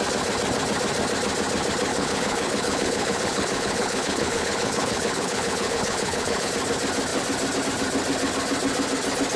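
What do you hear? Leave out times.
Sawmill machinery running: steady mechanical noise from the saws and feed rollers, with a few held tones that shift in pitch a couple of times as different machines come into hearing.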